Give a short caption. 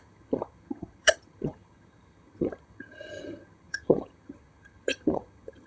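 A person gulping water from a glass.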